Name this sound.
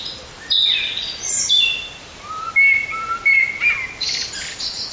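songbird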